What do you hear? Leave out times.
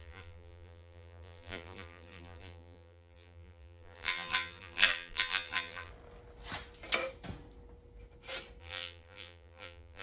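Metal adapter plate of a Kwik-Way portable valve seat cutter being slid and repositioned on a Model A Ford's cast-iron engine block: clusters of metal clinks, knocks and scraping with quiet gaps between them. A faint steady hum runs underneath.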